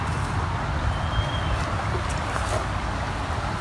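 Steady outdoor background noise, a low rumble under an even hiss, with a faint thin high whistle twice.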